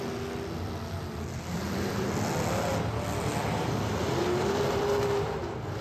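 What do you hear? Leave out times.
Demolition derby cars' engines running hard, several at once, revving up and dropping back again and again so their pitch keeps rising and falling.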